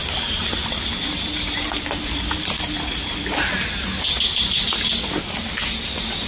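Outdoor pond-side ambience with a faint, steady high-pitched drone, scattered sharp clicks and taps, and a quick run of about six short high chirps about four seconds in.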